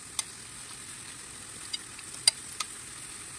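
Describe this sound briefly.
Metal spoon clicking and scraping against a metal frying pan as chunks of liver are stirred, over a steady sizzling bubble of the liver boiling in its own water.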